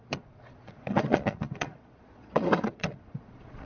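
Craftsman VersaStack plastic toolbox drawers sliding on their runners and clacking, with metal hand tools rattling inside them, in a few short bursts about a second apart.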